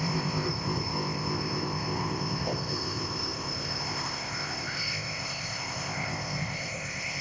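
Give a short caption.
Indian Railways express passenger train passing close at speed, a steady loud rumble of wheels on rail with a thin high ring held over it.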